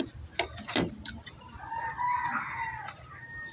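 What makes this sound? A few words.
rooster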